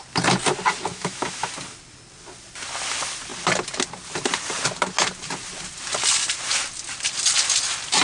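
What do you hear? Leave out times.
Hands handling a hard plastic case and the small jars inside it: a string of clicks, knocks and clinks as it is set down and its lid opened. Later come two short rushing noises.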